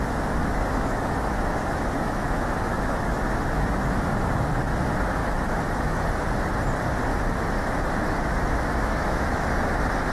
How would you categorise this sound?
Soundscapes > Nature